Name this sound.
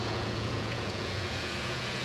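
truck engine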